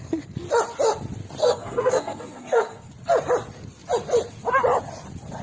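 Dogs barking and yelping in a quick, uneven string of short barks, roughly two a second.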